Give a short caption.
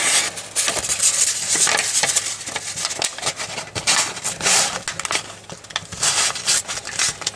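Sheet of tissue foil paper crinkling and rustling as it is folded and creased by hand, in irregular crackles with a few short pauses.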